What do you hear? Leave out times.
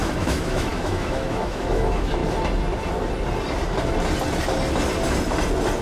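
A passenger train running past at speed, a steady rumble of its wheels with a constant clatter of clicks over the rail joints.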